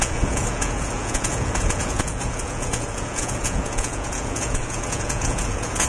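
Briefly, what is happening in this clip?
Electric arc welding on a large spiral steel pipe: the arc crackles and sizzles steadily, with irregular louder pops, over a low steady hum.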